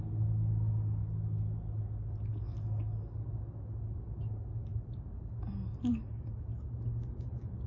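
A person chewing food, with scattered small wet clicks and smacks of the mouth, over a steady low hum.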